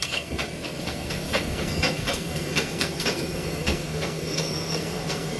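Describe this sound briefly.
A metal spoon clinking against a steel bowl as eggs are beaten, in quick irregular taps, over a steady hiss.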